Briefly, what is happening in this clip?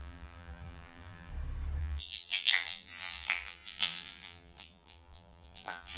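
Hot cooking oil ladled over minced garlic, chili and scallion, sizzling and crackling in loud bursts as each spoonful hits.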